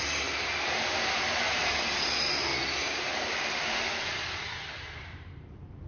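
Corded rotary hammer drill boring into a wooden floor, its motor running steadily with a whine, then winding down about four and a half seconds in as the bit is lifted out.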